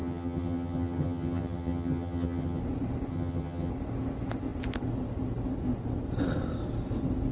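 Toyota 4Runner's 4.0-litre V6 idling, heard from inside the cabin as a steady low hum, with two faint clicks about four and a half seconds in.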